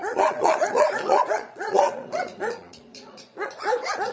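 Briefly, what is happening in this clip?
Dogs barking at people walking past.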